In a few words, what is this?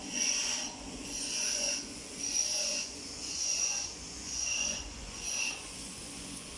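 rubbing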